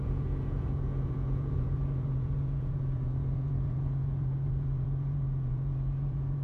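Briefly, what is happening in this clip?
Helicopter engine and rotor drone heard from inside the cabin: a steady low hum with a strong low tone.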